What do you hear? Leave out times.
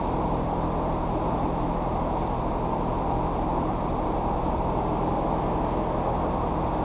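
Steady low hum and rumble of machinery with a dull noise layered over it, unchanging throughout and with no distinct knocks or voices.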